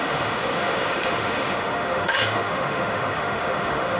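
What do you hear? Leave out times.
Kitchenware being handled.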